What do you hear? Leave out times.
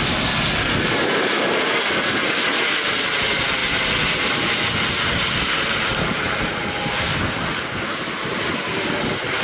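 Jakadofsky Pro 7000 model turbine of an RC scale SA-315B Lama helicopter in flight: a steady high turbine whine over the rush of the rotor, swelling and easing as the model flies past.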